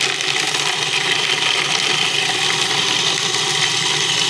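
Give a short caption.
Food processor running steadily, its blade chopping parsley, mint, chives and pistachios into a chunky pesto.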